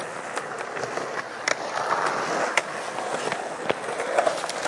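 Skateboard wheels rolling on concrete, with scattered sharp clacks and knocks of boards.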